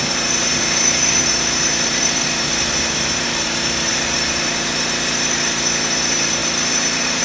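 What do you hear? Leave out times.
Steady machine drone with several held tones, low and high, over an even rushing noise.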